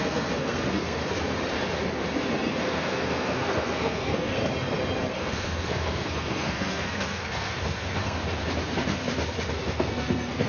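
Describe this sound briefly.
Freight cars of a long freight train rolling past at close range, their steel wheels clattering steadily over the rails. The sound is loud and continuous.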